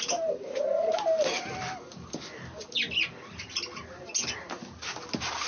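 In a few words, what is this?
chicken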